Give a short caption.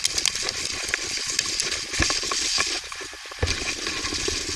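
Downhill mountain bike ridden fast down a leaf-covered dirt trail: a steady rush of wind and tyre noise, broken by sharp knocks and rattles from the bike over bumps.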